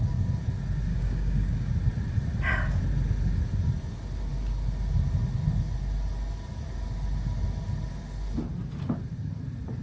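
Steady low rumble of a horror film's sound track, with one brief higher-pitched sound about two and a half seconds in and two faint knocks near the end.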